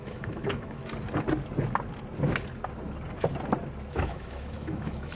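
Inside the cabin of a Chery Tiggo driving slowly over a track strewn with branches and boards: a steady low engine rumble under irregular knocks, cracks and rattles, several a second, as the wheels roll over the debris and the body and suspension jolt.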